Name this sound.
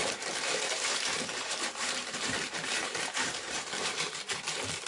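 packaging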